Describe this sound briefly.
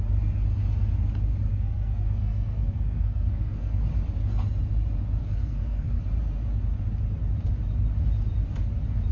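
Bus engine and drivetrain running steadily while the bus drives along, heard from inside the bus as a constant low rumble.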